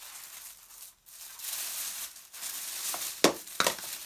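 Tissue paper rustling and crinkling as it is handled and lifted out of a cardboard box, with two sharp knocks close together near the end.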